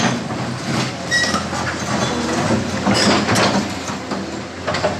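Crawler excavator's diesel engine running steadily while its steel bucket scrapes and knocks against broken concrete slabs, with several sharp clanks and grinding scrapes.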